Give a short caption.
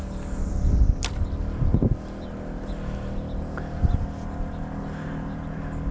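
An engine running steadily, over a low rumble.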